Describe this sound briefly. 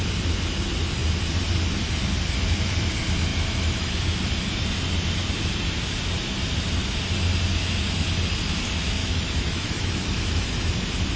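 Fine copper wire annealing and tinning machine running: a steady low hum with an even hiss over it.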